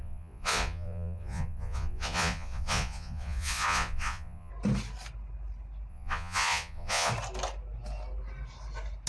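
Irregular clicks, taps and short rustles of plastic packaging and a cardboard box being handled, with a sharp knock about four and a half seconds in, over a low steady hum.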